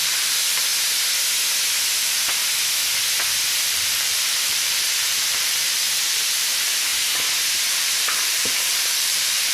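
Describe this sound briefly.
Bisteca chops and chopped vegetables sizzling and frying in a plough-disc pan while being stirred with a wooden spatula.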